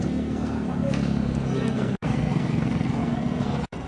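An engine running steadily with a low, even hum, with market voices in the background.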